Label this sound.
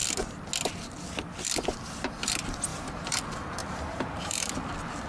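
hand tools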